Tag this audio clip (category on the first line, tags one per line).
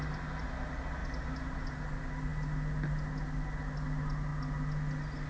Soundscapes > Nature
modified-soundscape
field-recording
raspberry-pi
nature
weather-data
phenological-recording
alice-holt-forest
sound-installation
Dendrophone
natural-soundscape
soundscape
data-to-sound
artistic-intervention